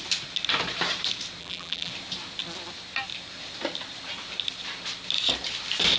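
A horse's hooves shifting on the barn floor: a few scattered knocks and clicks, the loudest a heavy thud about five and a half seconds in.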